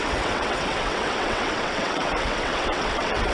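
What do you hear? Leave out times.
Kings River current rushing over its bed, a steady even hiss of flowing water.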